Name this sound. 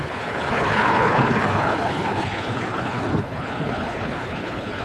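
wind noise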